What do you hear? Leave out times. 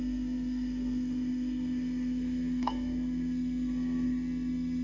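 Geiger-counter dosimeter clicking out single counts at natural background radiation.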